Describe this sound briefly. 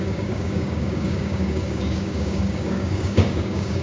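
Kitchen range hood extractor fan running with a steady low hum over the lit gas hob.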